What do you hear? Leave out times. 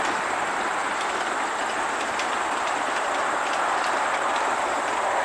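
Passenger train cars rolling past on steel rails, a steady noise of wheels on track with faint clicks over the rail joints.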